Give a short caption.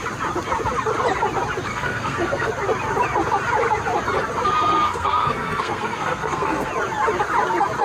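A flock of young chickens, about three months old, clucking and chirping all at once in a steady, continuous chatter of many overlapping calls.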